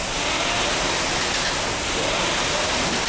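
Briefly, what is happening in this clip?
Air-resistance fans of two rowing machines whirring.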